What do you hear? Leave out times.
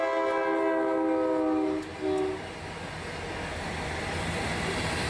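Diesel locomotive horn on the lead unit of a Union Pacific freight, a GP15AC, blowing a multi-note chord in four long blasts with the third shorter, the long-long-short-long pattern sounded for a grade crossing. After the last blast the passing freight cars take over.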